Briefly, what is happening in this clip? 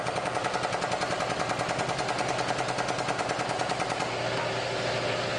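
Hydraulic press pump running with a fast, even rattling pulse while the ram crushes the broken pieces of a Fox 15 model airplane engine.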